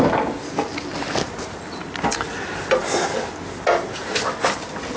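Scattered light knocks and clicks from handling the Laguna 14BX bandsaw's upper wheel housing and cover door, the sharpest about four seconds in.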